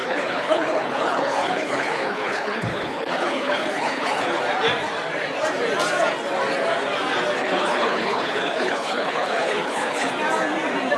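Many people talking at once: the overlapping chatter of a small congregation greeting one another.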